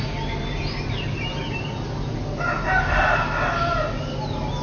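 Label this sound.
rooster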